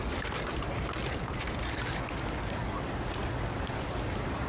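Steady low rumble of city traffic, with scattered light clicks and rustles of plastic food containers being handled and passed across.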